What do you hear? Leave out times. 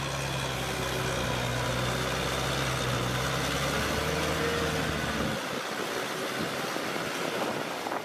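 Kubota tractor's diesel engine running steadily under load as it drives a rotary tiller through a flooded paddy.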